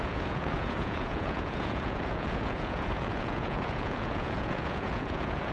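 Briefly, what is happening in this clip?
Loud, steady wind rush buffeting a phone microphone through an open window of a moving car, drowning out everything else.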